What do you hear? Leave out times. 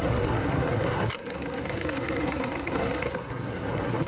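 Metal-turning lathe running under power, cutting aluminium bar stock: a steady machine hum with a few held tones.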